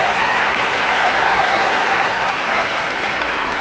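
Arena crowd applauding steadily, easing off slightly toward the end.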